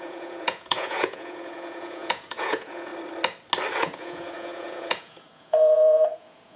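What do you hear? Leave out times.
Western Electric 500 telephone's rotary dial being turned and spinning back, its dial pulses clicking over the line amplifier.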